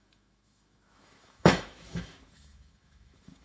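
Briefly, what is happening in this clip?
Metal spoked wheel of a miniature Burrell traction engine being handled on a wooden workbench.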